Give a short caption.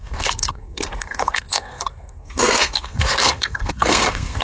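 A miniature trowel spreading and scraping wet cement mortar on a board: a string of short wet, gritty scrapes and squishes with small clicks between them.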